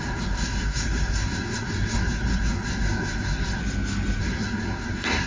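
Kitchen knife sawing back and forth through a wrapped vegetarian roll: faint quick rasping strokes, then near the end two sharp taps as the blade comes down on the plastic cutting board.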